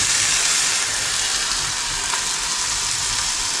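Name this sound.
frying fish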